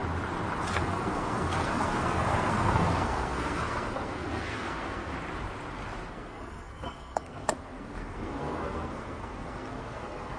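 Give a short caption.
Wet-street traffic noise.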